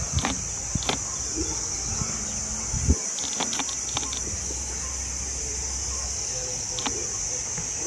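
Steady high-pitched insect chorus, like crickets, with scattered short clicks and snaps and one sharper knock about two and a half seconds in.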